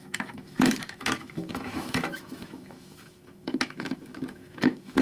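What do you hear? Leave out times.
Clear plastic face shield of a Scorpion Covert FX full-face helmet being fitted back onto its side pivots: handling rustle with sharp plastic clicks.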